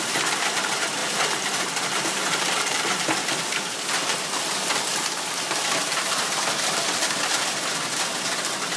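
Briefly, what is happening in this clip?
Hail and heavy rain pelting a window and a concrete balcony ledge: a dense, steady clatter of countless small hits.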